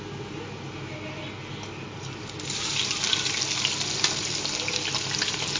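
Whole spices sizzling faintly in hot mustard oil; about two and a half seconds in, sliced onions and garlic drop into the oil and set off a loud, crackling sizzle that keeps going.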